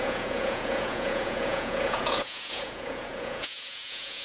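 Compressed-air paint spray gun triggered in two hissing bursts: a short one about two and a half seconds in, then a longer one near the end. These are test sprays while the gun is being set to a narrow fan and a choked-down fluid flow for clear coat. A steady hum runs underneath before the bursts.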